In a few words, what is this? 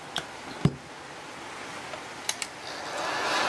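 heat gun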